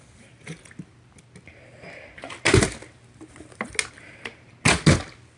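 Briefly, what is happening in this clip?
A plastic water bottle being flipped onto a bed: several sudden thuds as it lands, some in quick pairs.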